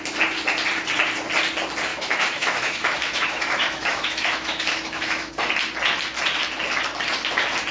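A group of children clapping their hands in applause, a dense irregular patter that keeps going, over a steady low hum.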